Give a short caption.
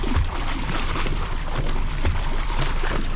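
Escort boat's motor running steadily under a noisy wash of water splashing and sloshing against the hull, with irregular low knocks.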